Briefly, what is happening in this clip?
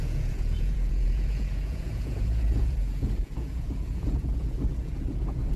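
Tow truck on the move, heard from inside the cab: a steady low engine and road rumble.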